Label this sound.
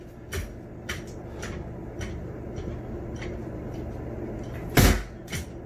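sword strike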